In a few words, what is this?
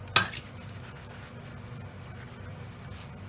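frying cutlet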